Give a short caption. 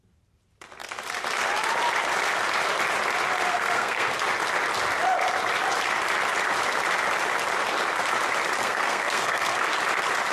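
Audience applauding in a recital hall.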